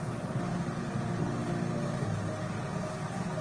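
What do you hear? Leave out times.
A steady mechanical hum with a low drone and a few held low tones that come and go.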